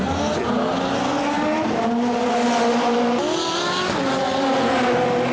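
Race car engines accelerating hard at full throttle, their pitch climbing, falling back at each upshift about two seconds and three and a half seconds in, then climbing again.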